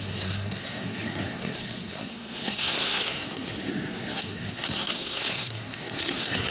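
A candy bag rustling and crinkling in several bursts as a hand digs through it, loudest about two and a half seconds in.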